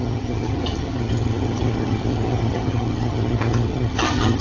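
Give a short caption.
A metal ladle clinking and knocking against an aluminium karahi as cooking oil is ladled in, about ten separate clinks spread out over a steady low hum.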